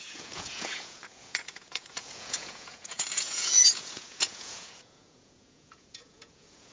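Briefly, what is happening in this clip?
Camping gear being handled by hand: a run of clinks, knocks and rustles.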